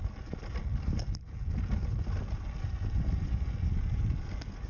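Rumble of wind buffeting the camera microphone and the ride over rough dirt on a Talaria Sting MX4 electric dirt bike, whose motor is nearly silent, with two sharp knocks from the bike over bumps, one about one and a half seconds in and another near the end.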